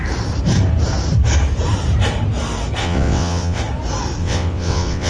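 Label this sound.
breathing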